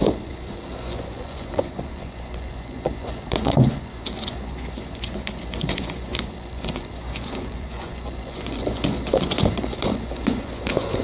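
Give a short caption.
Kittens play-fighting in a woven rope basket: faint, irregular scratching, tapping and rustling from their paws and claws on the basket and against each other.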